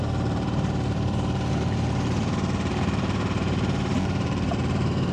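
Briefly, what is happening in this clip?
An engine aboard a small fishing boat running steadily, with an even low hum.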